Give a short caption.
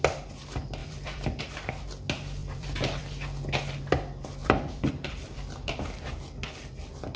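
Shortcrust pastry dough being kneaded by hand in a bowl: irregular soft thuds and clicks as the dough is pressed and worked into a smooth ball.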